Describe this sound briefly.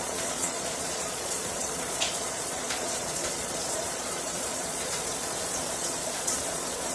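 Shower head running: a steady hiss of water streams falling and splashing, with scattered sharper splashes and drips.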